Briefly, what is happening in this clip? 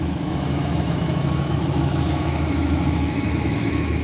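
Diesel-electric locomotive hauling a passenger train past close by.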